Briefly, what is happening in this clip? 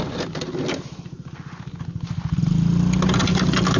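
A 125cc utility ATV engine runs while the quad pushes a snow plow.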